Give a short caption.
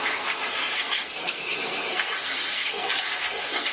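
Compressed-air blow gun hissing as it blows dust out of a car's empty air filter housing: a brief blast, a short break.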